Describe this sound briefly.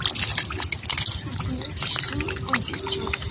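Hands splashing and squelching in shallow muddy water, with scattered small splashes and drips that come in short clusters.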